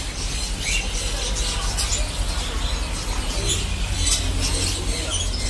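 Market background noise: a steady low rumble with small caged birds giving scattered short high chirps.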